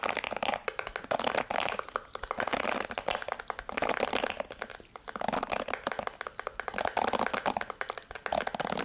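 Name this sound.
hairbrush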